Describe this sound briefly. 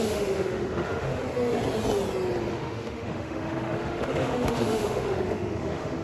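Race cars passing at speed down the straight one after another, each engine note dropping in pitch as it goes by, with several cars' engines overlapping and a rising note as one accelerates through the gears.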